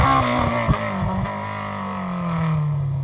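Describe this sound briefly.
Rally car engines at full stage pace.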